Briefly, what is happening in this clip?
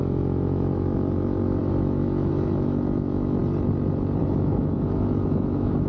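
Motorcycle engine running at a steady cruising speed.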